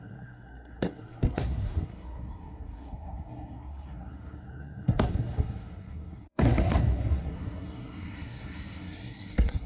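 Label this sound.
fireworks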